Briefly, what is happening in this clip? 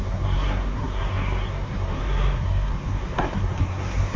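Motorcycle engine running at low speed, a steady low rumble, heard through the bike-mounted action camera.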